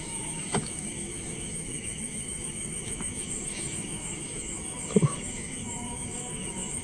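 Steady high-pitched chorus of night insects such as crickets, with a faint repeating pulse. Two brief knocks break through it, a faint one about half a second in and a louder one a little past halfway.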